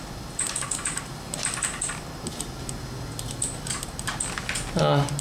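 Computer keyboard and mouse clicking in short, irregular clusters of sharp clicks.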